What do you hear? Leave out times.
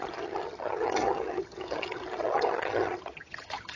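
Water sloshing and pouring in a series of short, irregular bursts, with a few sharp knocks between them.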